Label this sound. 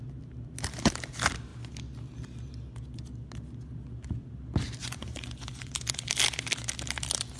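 card pack wrapper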